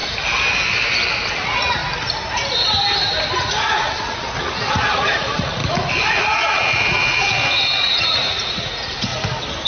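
A basketball dribbled on a hardwood gym floor, with a quick run of bounces about halfway through, and sneakers squeaking in short high squeals. Voices chatter across the large, echoing hall throughout.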